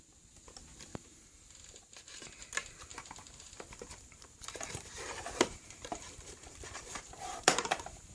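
Handling noise of a leather long wallet being lifted out of its cardboard box: rustling and scraping with scattered sharp clicks and taps. The activity grows busier in the second half, and the two loudest clicks come a little past halfway and near the end.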